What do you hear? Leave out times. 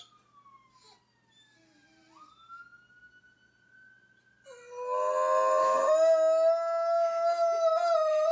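A Doberman howling in five long, wavering howls with short breaks between them.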